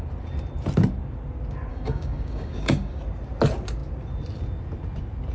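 A shot-through tin can being handled: a few sharp knocks and clinks of the can against the table, the loudest about a half and two and a half seconds in, over a low steady rumble.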